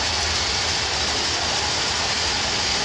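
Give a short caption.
Steady, loud rumble and rattle of a theme-park ride vehicle running along its track.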